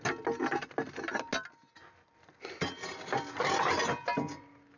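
Hard clinks and knocks of rock and loose stone being moved in the dig pit, in two spells: a quick run of sharp clicks in the first second and a half, then more clinking and scraping from about three seconds in.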